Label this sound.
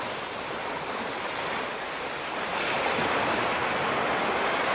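ocean waves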